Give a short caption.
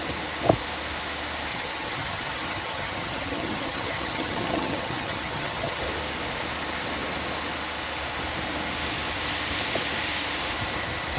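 Steady faint hiss of background noise.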